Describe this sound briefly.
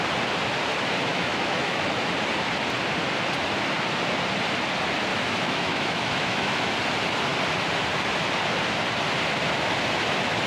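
Rain-swollen mountain stream rushing over rocks in white-water rapids, a steady full rush of water.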